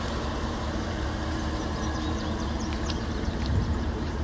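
A steady low mechanical drone, like an idling engine, with a few faint high bird chirps near the middle.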